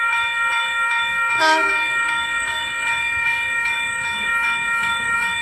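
Electric intercity train approaching to pass through the station without stopping: a steady high whine with faint regular ticking, and a short higher sound about one and a half seconds in.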